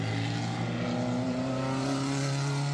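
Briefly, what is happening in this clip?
Vintage sports-car racing engines of under 2 litres, running hard on the circuit, their note falling and rising several times as they brake, change gear and accelerate.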